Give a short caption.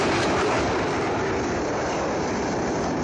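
Aircraft flying past low overhead.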